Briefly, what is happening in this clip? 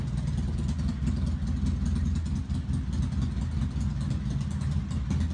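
ATV engine idling steadily, its sound mostly low-pitched and even.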